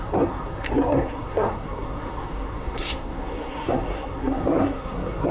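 Fingers pressing soft bitter melon flesh down into a small glass jar: a string of short, soft handling sounds at irregular intervals, the loudest near the end. A faint steady hum runs underneath.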